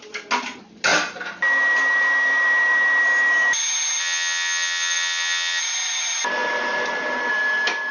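Bandsaw with a new blade: first a run of clicks and knocks with one loud knock, then the saw running as a steady noise under a single high whine, whose pitch jumps to a different note twice.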